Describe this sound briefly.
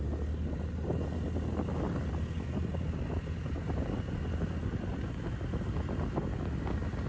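A motorcycle engine running as it rides along a city street, with wind buffeting the microphone.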